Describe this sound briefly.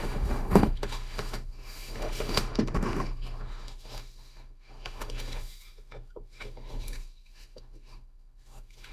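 Handling noise of airsoft gear.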